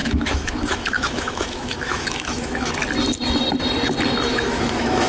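Wet squelching with irregular crackles and clicks as bare hands tear apart a curry-soaked mutton head.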